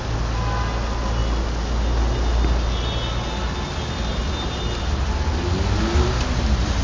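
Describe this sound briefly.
City street traffic, cars running past with a steady low rumble.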